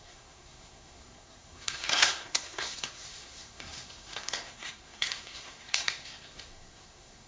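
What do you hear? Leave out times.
Sheet of origami paper rustling and crinkling in irregular short bursts as it is folded and creased by hand against a table.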